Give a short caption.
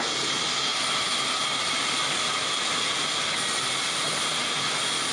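Sawmill band saw running steadily: a constant loud mechanical hiss with a steady high whine from the blade and drive.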